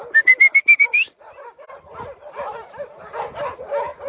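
A quick run of about seven short whistle notes, each a little higher, in the first second: a whistle calling for a lost puppy. Then a puppy whimpering and yipping over and over.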